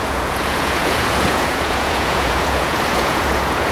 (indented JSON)
{
  "title": "蛤板灣, Hsiao Liouciou Island - Sound of the waves",
  "date": "2014-11-01 12:54:00",
  "description": "Sound of the waves, At the beach\nZoom H2n MS+XY",
  "latitude": "22.33",
  "longitude": "120.36",
  "altitude": "8",
  "timezone": "Asia/Taipei"
}